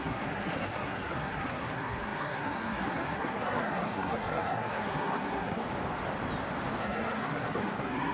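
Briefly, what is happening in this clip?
Freight train of CSX coal hopper cars rolling steadily past, a continuous rumble and hiss of steel wheels on rail.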